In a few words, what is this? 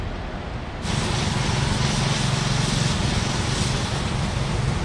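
street traffic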